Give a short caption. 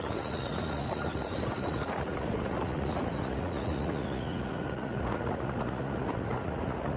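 An electric skateboard's urethane-sleeved wheels rolling on asphalt, with wind rushing over the microphone and a faint electric whine from the hub motors.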